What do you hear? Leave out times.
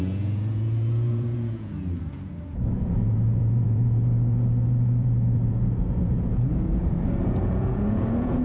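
Nissan GT-R engines under acceleration on a race track.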